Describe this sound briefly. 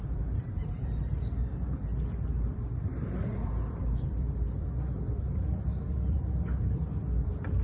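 Insects chirring in a steady high drone, with a faster pulsing trill just below it.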